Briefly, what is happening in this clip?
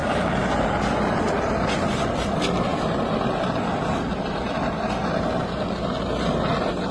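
Brazing torch flame hissing steadily, over a low steady hum.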